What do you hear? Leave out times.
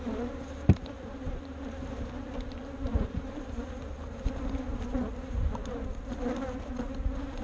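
Honey bees buzzing around open hives: a steady hum that swells and fades as bees fly close. Scattered short knocks are heard throughout.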